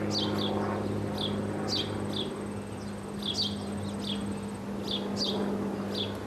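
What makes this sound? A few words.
bird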